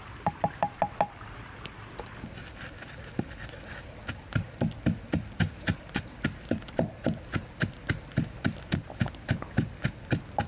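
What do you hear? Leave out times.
Wooden pestle pounding garlic and red chillies in a wooden mortar.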